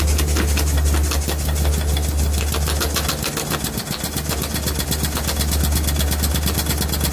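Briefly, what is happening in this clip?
Small model lamppost steam engine running on steam from a small test boiler.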